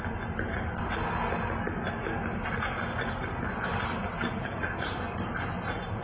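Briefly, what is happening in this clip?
Small handling noises of experiment equipment.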